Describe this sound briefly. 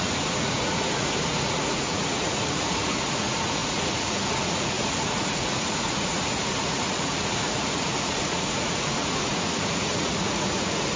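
Wheat flour milling line running: roller mills and pneumatic conveying give a loud, steady mechanical rush and hum with a faint steady tone.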